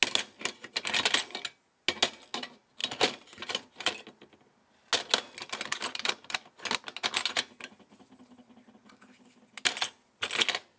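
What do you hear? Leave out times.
Vintage ratcheting box-end wrench worked back and forth by hand: the ratchet clicks in quick runs with pauses between, and lighter single clicks of steel on steel.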